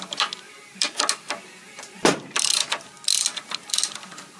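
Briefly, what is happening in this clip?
Ratchet wrench with a 10 mm socket clicking in repeated short bursts of rapid clicks as it is swung back and forth on engine bolts.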